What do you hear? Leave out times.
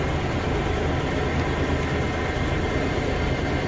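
Tour boat's engine running steadily while underway, a low drone.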